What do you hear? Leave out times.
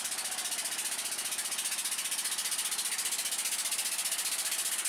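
Engine of a wooden river passenger boat running steadily under way, with a rattle and a strong hiss.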